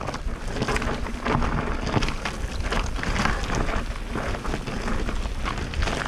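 Mountain bike rolling down a rough, rocky singletrack: tyres crunching over loose stones and the bike rattling over the bumps, with wind buffeting the microphone. A sharp click right at the start.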